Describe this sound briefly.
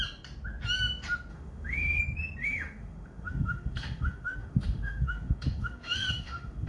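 Lutino cockatiel singing.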